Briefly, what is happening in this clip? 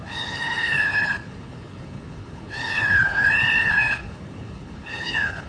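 A kitten mewing repeatedly in high-pitched, wavering cries: four separate calls.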